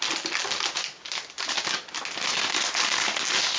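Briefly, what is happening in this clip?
Thin clear plastic packaging crinkling as it is handled. A couple of light ticks come first.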